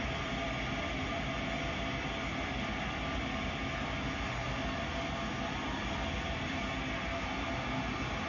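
Live band's wall of heavily distorted electric guitar noise: a dense, unbroken drone at steady loudness, with no beat or vocals.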